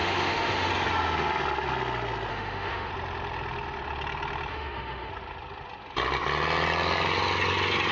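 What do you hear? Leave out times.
Belarus tractor's diesel engine running hard under heavy load, straining to pull a stuck, overloaded sugarcane trolley.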